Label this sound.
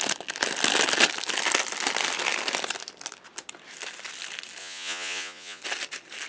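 plastic wrap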